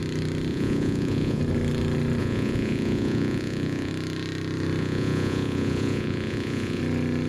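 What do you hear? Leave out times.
Street-stock pickup truck's engine running steadily under load as the truck crawls through a mud bog pit, its pitch wavering slightly.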